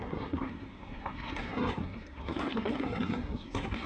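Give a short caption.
Mountain bike riding fast down a dirt singletrack strewn with dry leaves and rocks: a steady noise of tyres rolling over the ground, broken by frequent sharp knocks and rattles as the bike hits bumps.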